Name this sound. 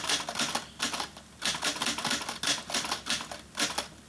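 knitting needles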